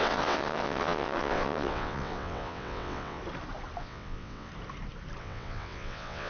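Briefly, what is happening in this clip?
Seawater washing among the rocks of a breakwater, with wind rumbling on the microphone.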